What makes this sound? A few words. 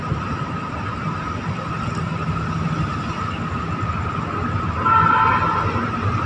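ambient noise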